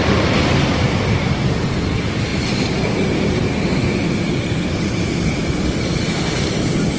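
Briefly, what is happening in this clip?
Jet engines of a taxiing Boeing 747 jumbo jet, a steady rushing noise.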